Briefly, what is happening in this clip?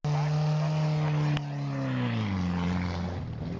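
Engines of 2-litre rear-wheel-drive banger racing cars revving up and down as they jostle on the bend, their pitch climbing and dropping repeatedly.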